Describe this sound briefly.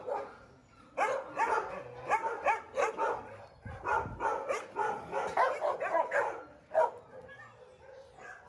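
Several dogs barking, long stretches of rapid, repeated barks broken by a few short lulls.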